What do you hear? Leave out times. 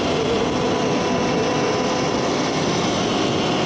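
Electric dirt bike's QS138 mid-drive motor whining as it is ridden, its pitch rising and falling with throttle and speed over a steady rush of noise.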